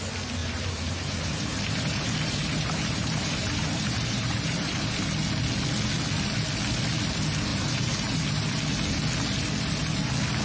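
Steady hiss and patter of water spraying onto a pool surface: the diving pool's surface sprinklers, which break up the water so divers can see it. A low steady hum runs underneath.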